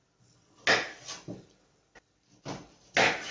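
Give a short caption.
Knife chopping vegetables on a wooden cutting board: about five separate sharp chops in two small groups, with a faint click or two between.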